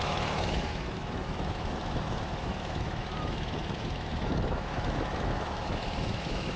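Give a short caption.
An 18 hp Briggs & Stratton twin-cylinder lawnmower engine, fitted to a 40 hp Mercury outboard lower unit with its exhaust run down into the water, running steadily under load as it drives a jon boat along.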